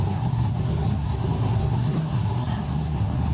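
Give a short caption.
Twin-turbocharged big-block V8 in a Chevy Silverado pickup idling, a loud, steady low running sound whose pitch shifts slightly now and then.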